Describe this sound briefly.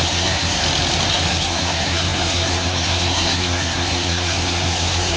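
Engine of a sand dredger pump running steadily under load, with the rushing of a high-pressure water jet and churning sand slurry being sucked up.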